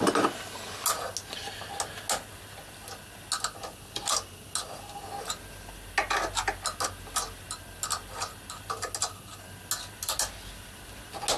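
Small steel parts of a Stirling 14P .22 rifle bolt clicking and tapping against each other as it is put back together by hand, with its cap, spring and a thin pin being fitted. The clicks are light and irregular, with short clusters about five and a half seconds in and near the end.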